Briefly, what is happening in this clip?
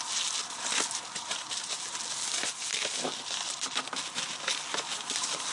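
Packaging being handled during an unboxing: crinkling and rustling with scattered sharp clicks and taps.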